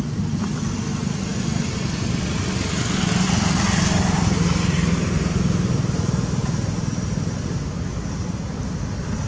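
Motor vehicle passing, its engine hum and road noise swelling to a peak about three seconds in and then fading, over steady background traffic noise.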